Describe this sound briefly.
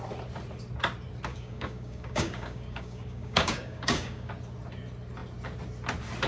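Plastic supplement jars clicking and knocking as they are handled and set down on the top of a wire dog crate: a string of separate sharp taps at uneven intervals.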